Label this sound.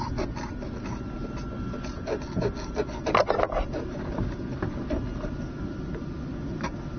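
handling noise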